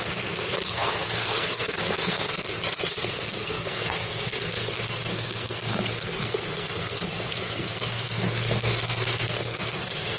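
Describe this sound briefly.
Boer goats grazing close by: scattered crisp clicks and rustling as they crop grass and step through it.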